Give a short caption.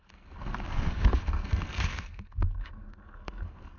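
Underwater audio from a camera in a waterproof housing: muffled rushing and sloshing of water with scattered clicks and knocks.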